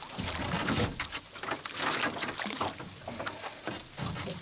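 Dead branches and twigs snapping, cracking and rustling as they are grabbed and pushed aside at the bow of a small boat, a string of short irregular cracks.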